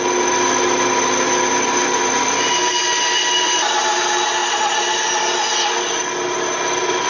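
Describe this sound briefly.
A few light knocks.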